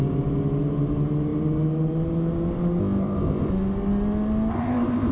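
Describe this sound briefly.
Kawasaki ZX-6R's inline-four engine running at a steady pitch.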